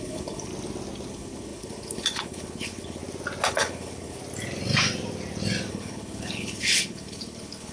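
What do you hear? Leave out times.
Hot oil sizzling steadily as tofu deep-fries in a wok.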